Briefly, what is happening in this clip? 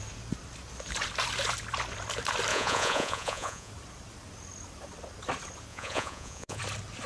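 Pool water splashing and sloshing in three bursts as a person moves through it, with drips and small splashes in between.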